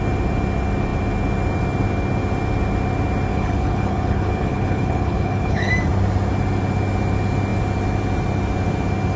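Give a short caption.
Wirtgen W220 cold planer's diesel engine running steadily, with a thin high whine over it that drops out briefly a few times.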